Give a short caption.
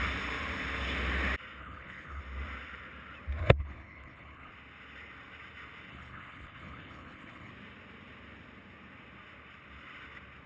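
Wind and road rush on a moving motorcycle's camera microphone, a steady hiss that swells louder.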